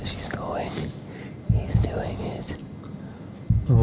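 A man whispering under his breath in two short breathy stretches, with a few low thumps at the start and just under two seconds in.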